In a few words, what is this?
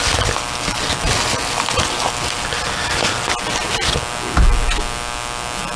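handling noise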